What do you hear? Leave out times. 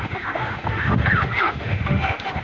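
A flock of village chickens clucking and calling over one another as they crowd around their feed.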